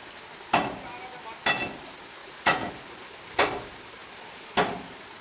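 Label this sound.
hammer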